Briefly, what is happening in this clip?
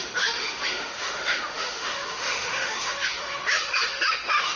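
Chickens clucking and calling on and off, with several runs of quick repeated calls.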